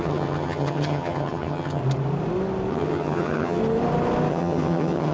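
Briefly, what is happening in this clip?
2006 Chevrolet Corvette Z51's 6.0-litre LS2 V8 under hard acceleration, heard from inside the cabin.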